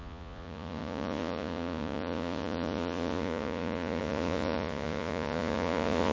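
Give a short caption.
International 7400 truck's DT530E diesel engine accelerating along the road.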